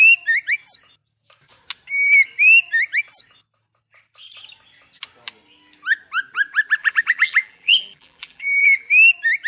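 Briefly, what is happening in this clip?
White-rumped shama calling in short phrases of whistles and chirps, broken by brief pauses.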